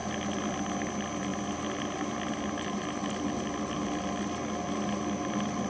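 RHINO nut grinder's motor running steadily while grinding peanuts and dispensing peanut butter: an even motor hum under a constant grinding rasp.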